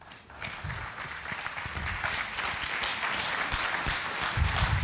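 Audience applauding, starting about half a second in and building to steady, dense clapping.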